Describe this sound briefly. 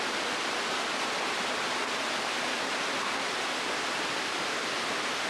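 Steady rushing, splashing water noise in a shallow tank crowded with hybrid magur catfish fry, an even hiss that does not let up.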